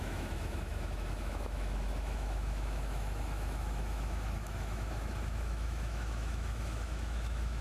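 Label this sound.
truck engine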